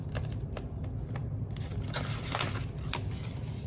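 Rustling and a few light clicks of clear plastic zipper pouches being turned in a ring binder and paper bills being handled, over a low steady hum.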